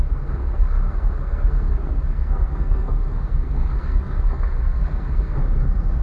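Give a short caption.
Car driving along a rutted, potholed dirt road, heard from inside the cabin: a steady low rumble of road and engine.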